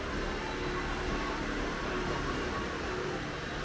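Steady background noise of a covered shopping arcade, an even hiss and hum with no distinct events.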